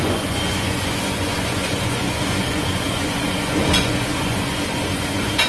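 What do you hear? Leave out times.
Dishes and cutlery clattering and clinking at irregular intervals as they are handled, over a steady background hum.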